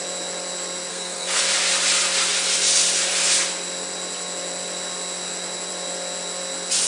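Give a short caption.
Wood-Mizer LT50 band sawmill and shop machinery running in a steady hum, with about five sharp wooden clacks of sawn oak boards dropped onto a lumber stack.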